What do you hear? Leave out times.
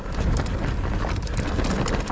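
Nukeproof Mega 290 mountain bike descending a rough, rooty trail at speed: wind buffeting the camera's microphone over the rattle of chain and frame and the knobby tyres on loose dirt, with frequent knocks over roots.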